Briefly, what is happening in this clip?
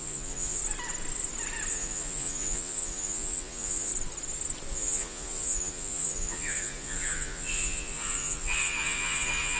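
Forest insect chorus: a steady, high, pulsing chirring throughout.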